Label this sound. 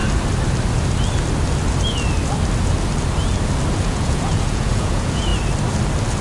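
animal call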